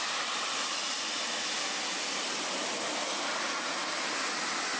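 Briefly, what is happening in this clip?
Bulleid Battle of Britain class steam locomotive 34067 Tangmere hissing steam steadily and loudly as it draws slowly past at close range.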